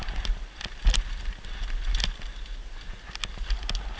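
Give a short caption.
Mountain bike ridden fast down a rough dirt trail: tyres on dirt and roots, with the bike rattling and knocking over the bumps and low wind rumble on the microphone.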